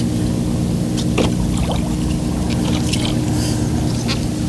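Steady low hum and water lapping against a kayak hull, with a few faint ticks as a fishing rig is handled.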